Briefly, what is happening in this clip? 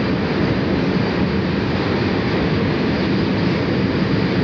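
Freight train of covered wagons and steel-coil flat wagons rolling along the track: a steady, loud rumble of wheels on the rails.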